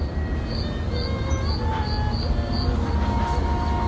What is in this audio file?
Soundscapes > Nature
Wind in elm trees, Patrick playing violin, woodpecker, crows 06/09/2024
Wind in elm trees, Patrick playing violin, woodpecker, crows
crows, rural, violin, wind, woodpecker